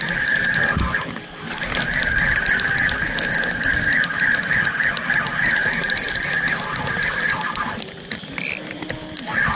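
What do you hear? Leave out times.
Spinning fishing reel being cranked.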